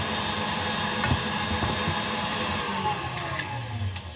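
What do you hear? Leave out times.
Electric mixer beating thick batter in a steel bowl, running steadily.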